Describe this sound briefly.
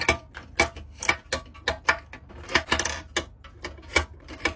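Plastic skincare bottles, jars and tubes being set down and slotted onto the shelves of a clear acrylic organizer: a steady run of irregular clicks, taps and clacks of plastic on acrylic.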